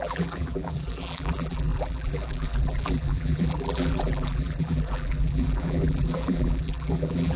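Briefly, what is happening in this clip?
Wind and water noise on a small fishing boat at sea, with a few sharp clicks.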